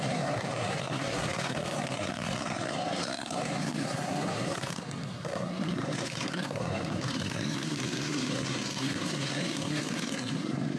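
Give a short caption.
Engines of several modified racing lawn tractors running hard together, their pitch rising and falling as they pass.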